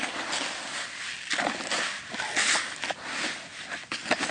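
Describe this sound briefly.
Hands mixing damp, crumbly soil with dry groundbait: a rough, grainy rustling and crunching with many small clicks, rising and falling as the handfuls are turned over.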